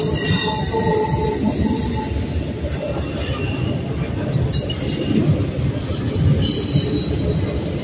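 Loaded intermodal freight cars carrying double-stack containers and trailers rolling past with a steady rumble. Thin high wheel squeals come and go over it.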